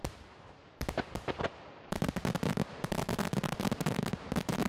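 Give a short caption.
Aerial firework shells bursting.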